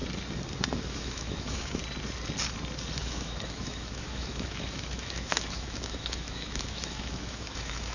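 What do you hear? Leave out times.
Charcoal fire crackling under a whole fish grilling on a wire rack: a steady hiss with scattered sharp pops.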